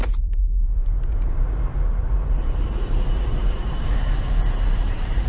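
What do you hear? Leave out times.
Loud, deep, steady engine rumble of an enormous Hummer rolling slowly past overhead.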